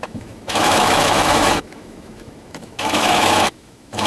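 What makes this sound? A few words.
sewing machine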